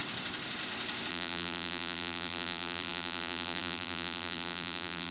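Craftsman 5/24 snow blower's single-cylinder small engine running steadily.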